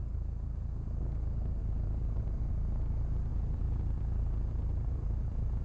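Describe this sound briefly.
1988 Heil heat pump outdoor unit running, still partly caked in ice.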